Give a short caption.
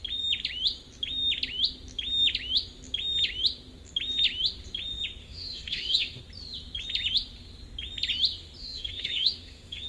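Scarlet-backed flowerpecker calling over and over.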